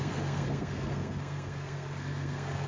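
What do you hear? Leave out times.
Water taxi's engine running steadily underway, a low even drone heard from on board, with a steady hiss of water and wind over it.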